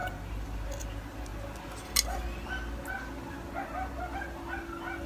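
Short, high whining calls from an animal, repeated many times, with a single sharp click about two seconds in.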